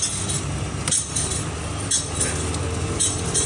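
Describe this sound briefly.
Sugarcane juice roller press running with a steady low hum as a cane stalk is fed through and crushed.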